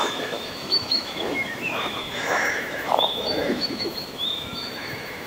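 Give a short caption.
New Zealand fantails calling: faint, thin, high 'tweet' notes repeated over and over at uneven intervals.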